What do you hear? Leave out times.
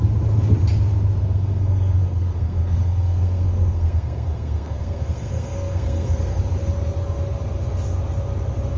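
Bus running, heard from inside the cabin.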